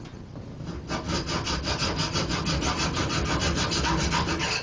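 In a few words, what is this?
file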